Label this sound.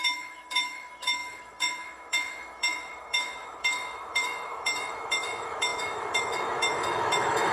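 level crossing bell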